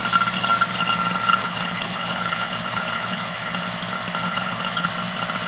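Vacuum pump running steadily: an even, low hum with a faint steady whine above it.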